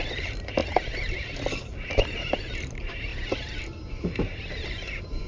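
Penn Slammer III spinning reel being cranked to bring in a hooked striped bass: a steady whir with scattered clicks that stops shortly before the end. Wind buffets the microphone underneath.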